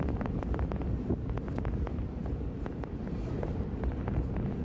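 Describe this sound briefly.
Steady road and engine noise of a moving car heard from inside the cabin, with wind from open windows buffeting the microphone.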